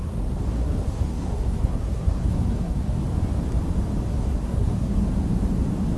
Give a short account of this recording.
cold and windy afternoon (-10 degrees celsius), people busy with kites, promenaders and the sound of motorway a100 in the background